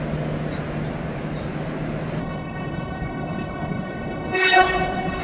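Train horn from an approaching train: one short blast about four and a half seconds in, then a second blast starting near the end, over a faint steady background hum.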